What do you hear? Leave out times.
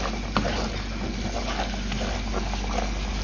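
Wooden spatula stirring cooked beans in a pot, with irregular scrapes and soft knocks against the pot throughout.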